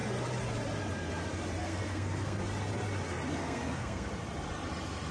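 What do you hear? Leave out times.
An SUV's engine running under load as it climbs a steep, rutted mud slope, a steady low drone throughout, with voices of onlookers over it.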